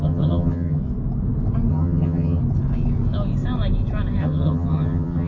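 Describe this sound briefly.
Steady low road-and-engine rumble inside the cabin of a moving car, with faint voices now and then.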